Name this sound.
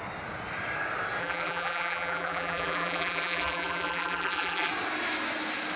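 jet airliner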